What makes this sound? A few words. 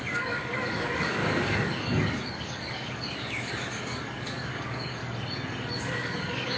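birds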